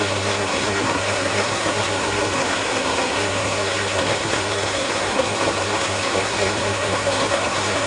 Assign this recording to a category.
Sound effects > Objects / House appliances